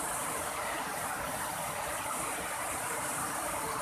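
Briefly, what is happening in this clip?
Flash-flood river water rushing over a concrete weir and through rapids: a steady, even roar of fast, high floodwater.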